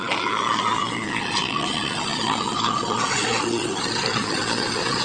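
JCB 3DX backhoe loader's diesel engine running steadily, with scraping and rattling as sand and the bucket move.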